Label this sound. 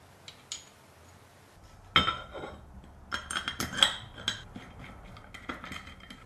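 hand tools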